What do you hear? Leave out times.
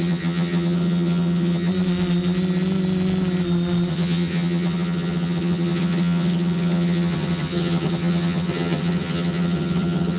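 Multirotor drone's electric motors and propellers buzzing loudly at a steady pitch, heard from a camera mounted on the drone. The pitch wavers slightly as the drone adjusts its position.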